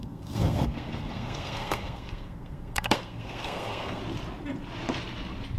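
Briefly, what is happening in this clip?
A loud knock of the camera being handled.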